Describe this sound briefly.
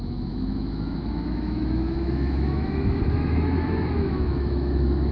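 Recycling truck's engine running as the truck comes up the street, growing louder.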